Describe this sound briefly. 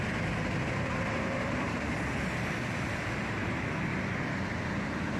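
A car moving slowly makes a steady low rumble of engine and road noise.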